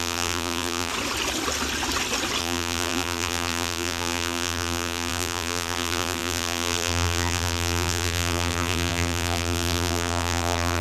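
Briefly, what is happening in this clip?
Shallow creek water trickling steadily over and between rocks.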